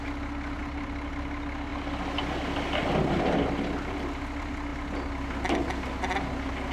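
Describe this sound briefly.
Diesel dump truck engines running while the trucks tip their beds to unload dirt and rock.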